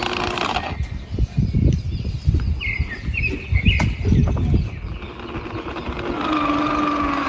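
Irregular knocks and scrapes of a toy truck's plastic body in sand as it is handled and set back on its wheels, with a few short squeaks. Then, about six seconds in, the steady whine of its small electric drive motor as it drives through the sand.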